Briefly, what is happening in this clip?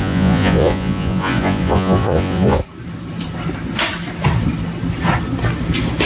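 A cardboard box knocking and scraping on a tabletop, several sharp irregular taps, as a cat with its head stuck inside it moves around. A steady low hum runs underneath.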